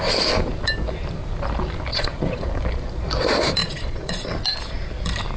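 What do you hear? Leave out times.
Chopsticks clinking against a glass bowl while noodles are stirred and lifted, with several slurps of noodles.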